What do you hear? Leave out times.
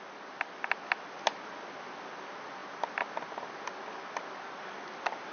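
Handling noise from a handheld camcorder: irregular sharp clicks and taps in loose clusters, over a steady hiss.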